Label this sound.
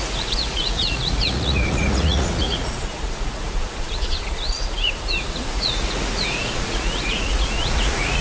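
birds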